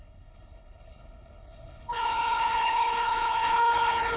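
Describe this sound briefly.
A three-phase electric goods locomotive's horn.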